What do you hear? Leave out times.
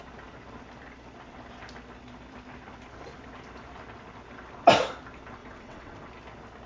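Pot of clam noodle soup simmering on a gas stove, a steady bubbling hiss with a few faint clicks.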